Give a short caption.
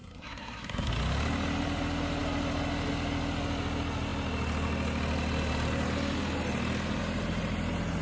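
Massey Ferguson 245 DI tractor's three-cylinder diesel engine running steadily under load while pulling a cultivator.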